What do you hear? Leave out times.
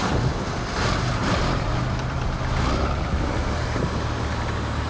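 Engine of a tracked armoured vehicle running with a steady low hum.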